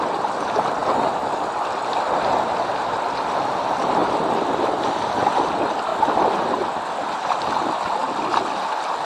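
Steady rush of a fast, choppy river: a continuous wash of water noise with a few faint ticks.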